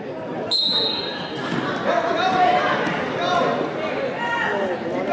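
A referee's whistle gives one short, steady blast about half a second in, the signal that starts the wrestling bout. It is followed by spectators and coaches shouting.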